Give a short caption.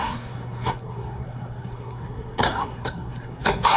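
Metal spatula scraping and clinking against a stainless steel frying pan as pieces of chicken are stirred and turned, in irregular strokes.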